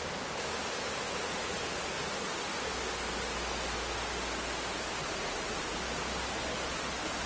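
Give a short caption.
Steady rush of white water pouring down a stepped stone weir, a constant hiss with a low rumble coming and going underneath.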